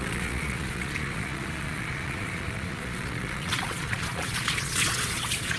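A hooked fish splashing and thrashing at the water's surface as it is reeled in toward the bank: a run of irregular splashes starting a little before the four-second mark, loudest about a second later.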